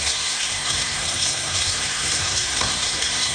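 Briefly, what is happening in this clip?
Bathtub faucet running steadily, its stream splashing onto the metal drain stopper to rinse it off.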